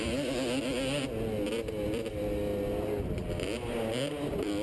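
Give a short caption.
Honda dirt bike engine heard from the rider's helmet, revving hard and easing off over and over.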